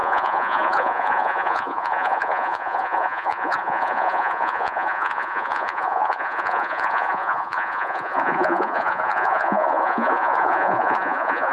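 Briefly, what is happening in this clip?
Underwater sound on a coral reef: a steady muffled water rush with frequent small clicks and crackles, and low gurgles now and then.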